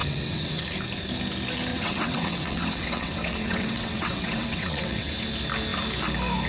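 Luxe Beauty electric makeup brush cleaner spinning a makeup brush in a glass bowl of warm water and cleaning solution, still below its top speed. Water swishes and splashes in small ticks over a low steady motor hum.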